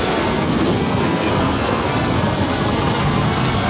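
Steady wind buffeting the microphone over the continuous rush of surf breaking on an open ocean beach.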